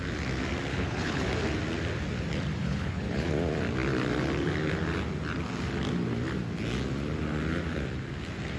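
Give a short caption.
Several pit bike engines revving up and down as the bikes ride the dirt track, their pitch rising and falling over and over.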